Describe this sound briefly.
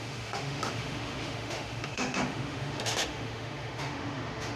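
A spatula stirring potato and pumpkin chunks in a non-stick pan, giving scattered light clicks and scrapes against the pan, over the steady sizzle of the bubbling gravy.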